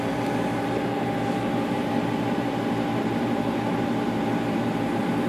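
Aquarium equipment running: a steady hum with several held tones over a hiss.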